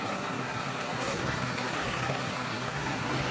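Heavy tow truck's diesel engine idling steadily, a low even hum.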